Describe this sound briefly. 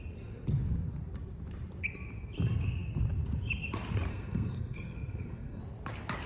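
A badminton singles rally: sharp racket strikes on the shuttlecock and footfalls on the court floor, mixed with short high shoe squeaks as the players move.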